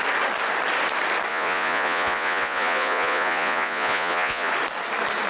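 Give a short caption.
Concert audience applauding steadily.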